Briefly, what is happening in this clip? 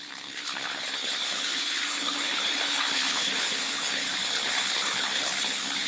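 Electric Align T-Rex 700 RC helicopter flying past.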